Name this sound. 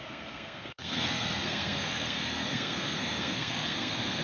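waterfall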